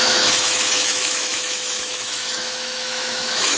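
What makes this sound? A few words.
vacuum cleaner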